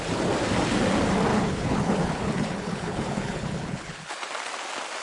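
Storm wind buffeting the tent and the microphone with a low rumble over rain, until about three and a half seconds in, when it gives way abruptly to the steady hiss of rain on the tent.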